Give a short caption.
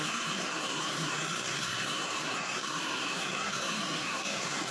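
Electric hand mixer running at a steady speed, its beaters whisking a runny egg-and-sugar cake batter in a bowl; the motor gives a constant whine over the churning of the batter.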